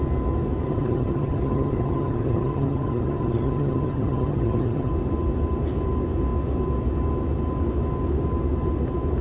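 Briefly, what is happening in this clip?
Jet airliner cabin noise after takeoff: the engines and the airflow give a steady, loud rumble with a thin, steady high whine over it, and a few faint ticks.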